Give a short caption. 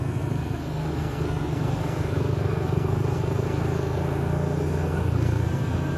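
Truck engine running steadily in a low drone, its pitch shifting slightly.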